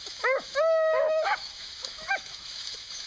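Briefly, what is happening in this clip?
Pack of beagles giving tongue as they work through the brush on a hunt.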